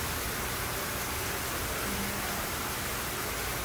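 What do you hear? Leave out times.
Small rock waterfall spilling steadily into a koi pond: a constant, even rush of falling and splashing water.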